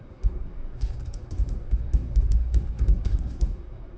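Typing on a computer keyboard: a quick, irregular run of key clicks that starts about half a second in and stops shortly before the end, as a password is entered at a command-line login prompt.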